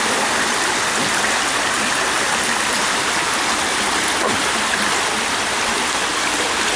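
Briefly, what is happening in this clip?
Creek running high with spring water, a steady rushing of fast water over its rocky bed.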